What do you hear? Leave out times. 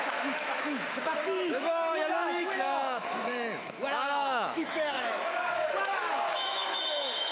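A handball bouncing on a wooden sports-hall floor as it is dribbled and played, the knocks echoing in the hall.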